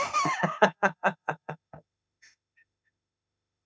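A man laughing hard: a loud opening burst, then a quick run of short 'ha' pulses, about six a second, that fade out about two seconds in.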